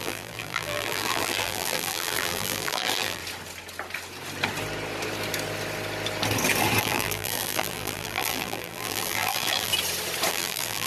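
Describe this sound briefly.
Hydraulic excavator demolishing a house: the engine runs under repeated knocks, crunches and clinking clatter of breaking and falling brick and concrete rubble.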